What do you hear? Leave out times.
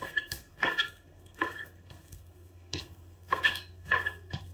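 Chef's knife cutting chicken breast into small cubes.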